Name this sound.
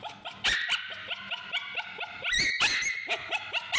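dog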